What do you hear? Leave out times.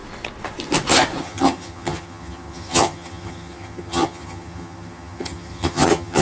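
Scissors cutting into the tape and cardboard of a shipping box.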